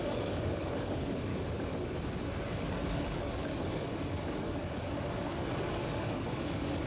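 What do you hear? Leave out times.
Freight train of autorack cars rolling past close by, a steady sound of steel wheels on the rails, with clicking over the rail joints.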